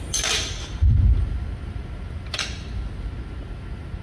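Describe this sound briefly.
Scattered metal clicks and clinks of a hand wrench working the nuts on an air-suspension strut's top mount as they are snugged down.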